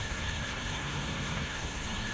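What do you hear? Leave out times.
Oil extractor pump running steadily with a constant hiss and a faint steady whine, its hose in the engine sump drawing out the last of the oil.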